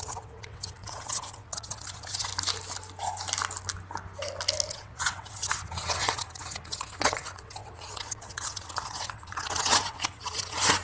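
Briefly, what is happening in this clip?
Plastic mailer pouch crinkling and crunching as it is cut with scissors and pulled open by hand, a dense run of irregular crackles.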